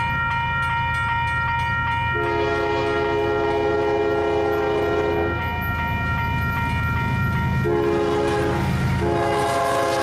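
CSX diesel freight locomotive approaching and passing, sounding its chime air horn in a series of long blasts over the steady low rumble of its diesel engine. Near the end the horn's pitch drops as the locomotive goes by.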